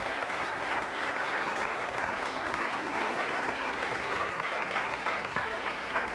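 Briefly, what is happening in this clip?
Audience applauding, many hands clapping steadily and without a break.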